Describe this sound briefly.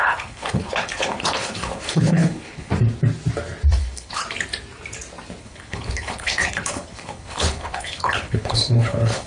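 Handheld electric pet clipper running with a steady buzz while it trims a cat's paw fur.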